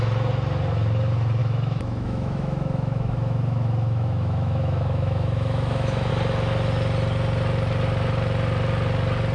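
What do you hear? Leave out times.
Sears 10XL garden tractor's replacement 6.5 hp single-cylinder clone engine running at a steady, even speed while the tractor is driven around.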